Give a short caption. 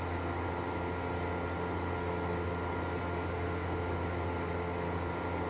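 Heller 200 mm exhaust fan running steadily: an even rush of air over a strong, constant low motor hum with a few steady tones above it.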